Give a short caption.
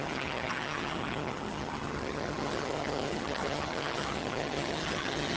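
Sea water sloshing and surf washing around a camera held at the water's surface as a bodyboarder paddles out through whitewater. The sound is a continuous, dense churning that rises and falls with the water.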